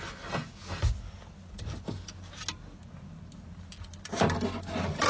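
A steel repair strip and locking pliers being handled and clamped against a Classic Mini's steel cross member. There are scattered light clicks, then a cluster of louder metallic clanks and scrapes near the end.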